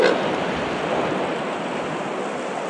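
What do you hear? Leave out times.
River current rushing steadily over the stones.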